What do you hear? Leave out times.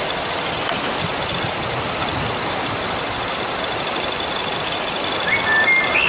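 Steady, high-pitched trill of crickets, with a bird singing short chirping phrases several times over it. No thunder is heard.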